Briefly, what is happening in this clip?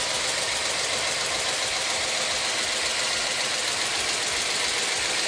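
Freshly rebuilt 383 Mopar big-block V8 running at a steady idle on an engine stand.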